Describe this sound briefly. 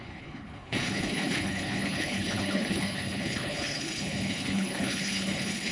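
A train moving on the rails with high-pitched metallic wheel squeal, over a low steady engine hum.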